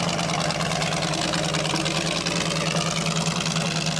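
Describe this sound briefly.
Chevrolet 350 small-block V8 mounted in a riding lawn mower, running steadily at idle through short exhaust headers.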